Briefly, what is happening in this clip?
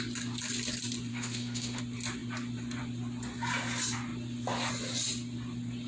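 Metal cookie scoop scraping and clicking against a stainless steel mixing bowl as dough is scooped out, with irregular clicks of the scoop's spring-release lever and soft taps as dough is set on a parchment-lined baking sheet. A steady low hum runs underneath.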